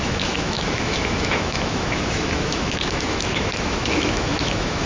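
A cat chewing and biting a piece of melon: irregular quick little clicks and smacks, several a second.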